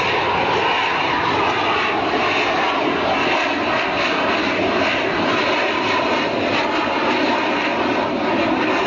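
Jet engines of an F/A-18 Hornet-type fighter flying a display pass: a loud, steady rush of jet noise that holds without a break.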